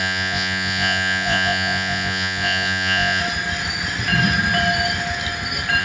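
Outdoor night background: short high-pitched calls at several pitches repeating irregularly, about once a second, over a steady low rumble, with a brief low murmur about four seconds in.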